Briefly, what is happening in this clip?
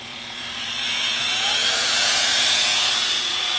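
Hair-dryer motor and large impeller fan spinning up from rest.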